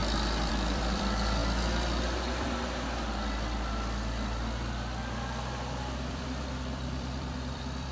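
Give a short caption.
Perkins turbo diesel engine of a Bombardier Muskeg MCD2 tracked carrier running under load as it drives off.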